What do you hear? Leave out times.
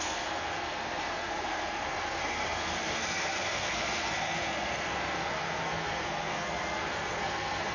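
Taiwan Railways diesel-electric locomotive running as it pulls a train slowly out of the station toward the listener.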